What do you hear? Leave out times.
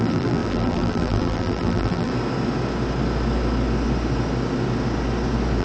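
Standing TRA EMU3000 electric trainset humming at rest.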